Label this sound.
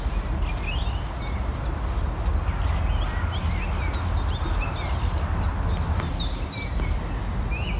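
footsteps, birds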